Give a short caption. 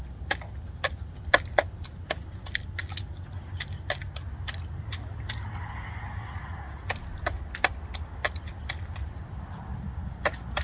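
A hen pecking mixed grain from a plastic feed scoop.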